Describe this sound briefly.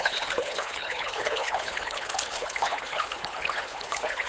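Running water of a stream or cascade, trickling and splashing steadily.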